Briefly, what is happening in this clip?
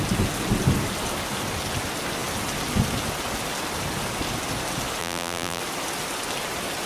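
Steady rain falling, with thunder rumbling.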